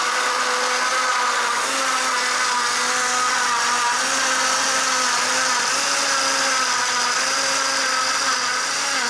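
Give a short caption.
Countertop blender running at a steady speed, blending a shake with plenty of ice. Its motor whine wavers slightly in pitch as the load shifts.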